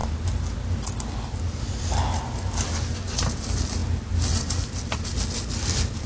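Chewing a big mouthful of six stacked Ritz crackers: a run of faint, crisp crunches and crackles at irregular intervals, over a low steady hum.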